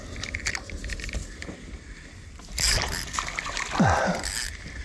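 A cast with a spinning rod: a sharp swish of the rod and line about three seconds in, then a splash about a second later as the baited hook lands in the water.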